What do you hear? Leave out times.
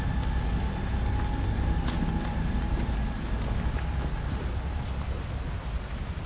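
Steady hiss of water with a low rumble underneath and a few faint clicks.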